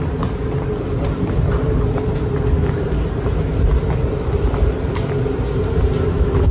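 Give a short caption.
Insects, crickets by the sound of it, chirring steadily at one high pitch.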